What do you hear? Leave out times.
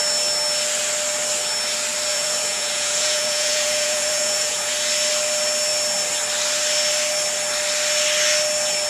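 Canister vacuum cleaner running steadily, a continuous rush of air with a steady motor hum and high whine, its hose nozzle drawn through a cat's fur. The suction noise swells briefly a couple of times as the nozzle moves over the fur.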